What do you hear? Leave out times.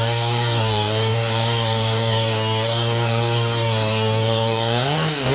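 Large Stihl two-stroke chainsaw running at high revs while cutting into the base of a thick rain-tree trunk.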